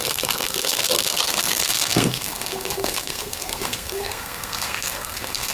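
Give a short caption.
Crinkling and rustling handling noise with scattered small clicks, as the small cables and parts of a Bluetooth receiver are worked by hand.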